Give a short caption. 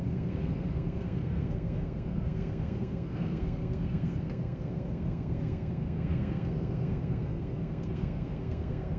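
Steady rumble of a moving passenger train heard from inside the carriage, with a low steady hum under it and a few faint ticks.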